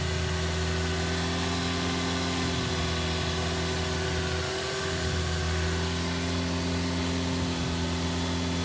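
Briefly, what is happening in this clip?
Hyundai Elantra 1.6 turbo GDI four-cylinder engine running steadily at a raised speed while Sea Foam top engine cleaner is sprayed into its throttle body.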